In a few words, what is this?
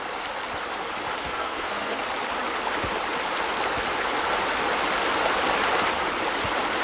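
water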